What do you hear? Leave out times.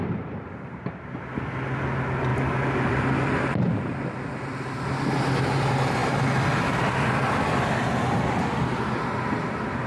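Fireworks shells bursting overhead.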